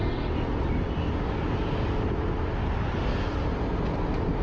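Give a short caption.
Motorbike engine running under way, its pitch drifting up and down with speed, over steady heavy wind noise on the microphone.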